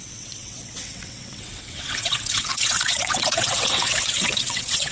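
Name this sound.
water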